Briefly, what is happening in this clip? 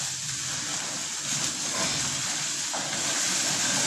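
Food sizzling on a barbecue grill.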